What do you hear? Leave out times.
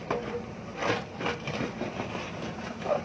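JCB backhoe loader's diesel engine running steadily under load while its backhoe bucket digs into a stony hillside, with repeated sharp cracks and clatters of rock breaking and tumbling.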